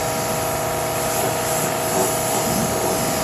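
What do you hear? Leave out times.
Electric pressure washer running, its motor and pump making a steady whine under the hiss of spraying water.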